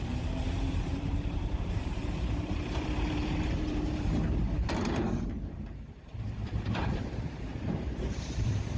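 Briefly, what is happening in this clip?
Diesel tractor units running while their end-tipper semi-trailers tip sand.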